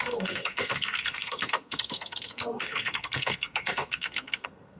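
Typing on a computer keyboard: a quick run of keystrokes with a short pause about halfway through.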